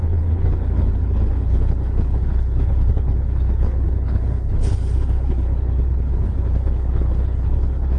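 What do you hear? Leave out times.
Engine of a small riding vehicle running, heard as a loud, steady low rumble throughout.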